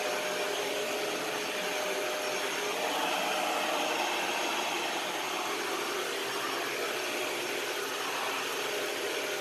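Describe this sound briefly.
Dyson DC41 Animal Complete upright vacuum cleaner running steadily: a rush of air with a steady whine.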